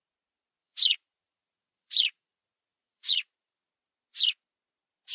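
House sparrow chirping: single short cheep notes repeated about once a second, five in all, each dropping slightly in pitch.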